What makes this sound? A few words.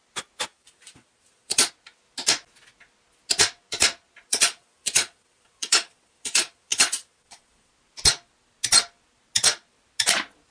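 hand file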